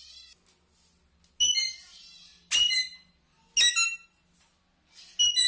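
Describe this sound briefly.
Alexandrine parakeet calling.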